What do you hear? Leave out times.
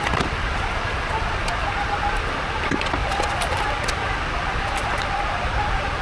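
A few faint, sharp clicks and taps of metal tweezers and a soldering iron tip against a bare circuit board while small surface-mount parts are placed and soldered.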